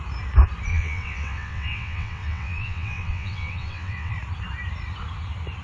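Birds chirping and warbling faintly over a low, steady rumble, with a single thump about half a second in.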